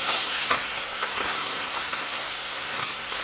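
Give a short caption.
Oxyacetylene cutting torch: the preheat flame hisses quietly.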